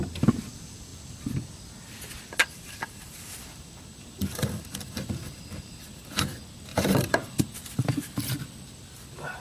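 Wooden blocks being handled and set up under a boat hull: a string of irregular knocks and scrapes of wood, in clusters, with a few louder knocks.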